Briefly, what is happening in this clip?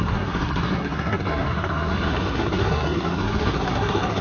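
Engine of a motorized outrigger fishing boat running, a loud rapid pulsing beat.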